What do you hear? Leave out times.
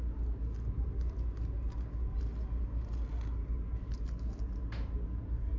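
A steady low rumble with scattered light taps and scrapes.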